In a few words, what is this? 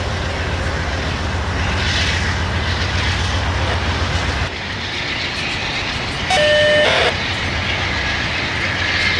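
freight train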